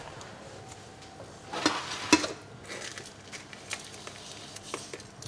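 Kitchen knife and glass baking dish handled around a roast chicken: a few sharp knocks and clicks about two seconds in, then faint scattered ticks.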